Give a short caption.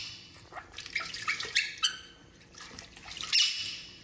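Water splashing in irregular short bursts on a plate in a metal sink as a monk parakeet bathes under a running tap.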